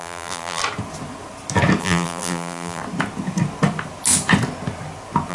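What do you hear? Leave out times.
K'nex plastic rods and connectors snapping together and clicking against a wooden tabletop as pieces are handled. Scattered sharp clicks.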